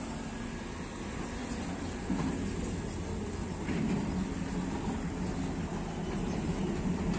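Farm tractor's diesel engine running as it passes close by, pulling a trailer over a rough dirt track, with a few sharp knocks near the start and about two and a half seconds in.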